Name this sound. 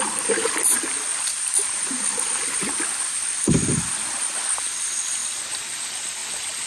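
kayak paddle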